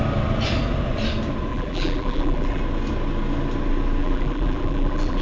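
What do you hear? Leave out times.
Mercedes-Benz Citaro facelift city bus engine running with a steady low hum.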